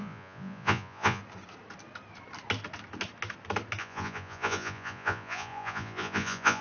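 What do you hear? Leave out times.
Typing on a computer keyboard: an uneven run of keystrokes.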